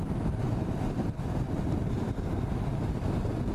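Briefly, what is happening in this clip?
Steady wind rush on the microphone of a motorcycle being ridden at speed, with the Honda NC750's engine and road noise underneath.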